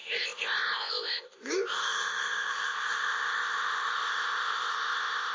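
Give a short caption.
Isolated female heavy-metal vocals with no instruments: harsh shouted and screamed lines.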